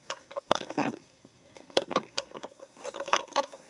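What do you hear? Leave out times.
Irregular squeaks, creaks and clicks of 3/4-inch black poly pipe being twisted and pressed onto a barb fitting by hand, plastic rubbing and snapping against plastic.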